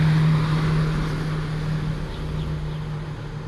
Mountain road, There was a lot of heavy locomotives in the morning of the holidays, The sound of birds, Binaural recordings, Sony PCM D100+ Soundman OKM II